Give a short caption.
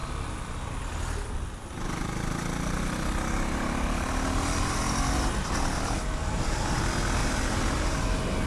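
2024 KTM 390 Duke's single-cylinder engine and exhaust under way, its note rising in pitch several times as it pulls and dipping briefly between pulls, over steady wind rush.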